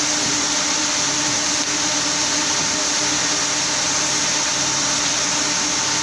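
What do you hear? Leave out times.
Steady din of textile mill machinery.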